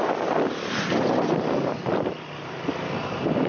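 Motorcycle engine running, mixed with wind rushing over the microphone.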